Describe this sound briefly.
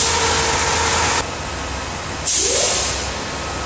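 Steady hum and hiss of idling passenger-train equipment, a steady whine over a low drone.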